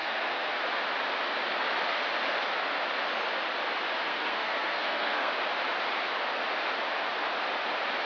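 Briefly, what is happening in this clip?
Ocean surf on a rocky coast, an even, continuous wash of noise without distinct individual wave breaks.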